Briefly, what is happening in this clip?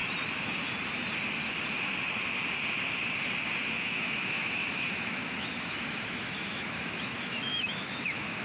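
Steady hiss of rain and wind on an outdoor nest-camera microphone.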